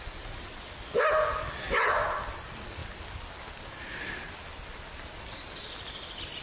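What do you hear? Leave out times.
A whippet barking: four short, sharp barks in two pairs.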